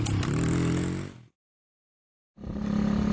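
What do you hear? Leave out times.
A motorcycle engine revving up and dropping back.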